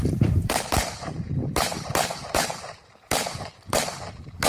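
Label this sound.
pistol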